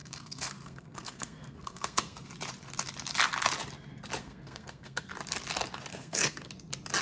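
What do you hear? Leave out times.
A baseball card pack's wax-paper wrapper being torn open and crinkled.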